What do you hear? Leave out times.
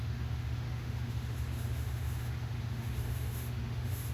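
Steady low mechanical hum with a light hiss above it, unchanging throughout.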